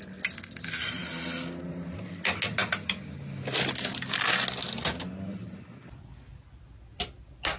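Chocolate chips poured from a small drinking glass into a square glass bowl, rattling and clinking against the glass, followed by more clinks of glass bowls on a stone counter. Near the end, a few sharp taps of eggs being knocked together.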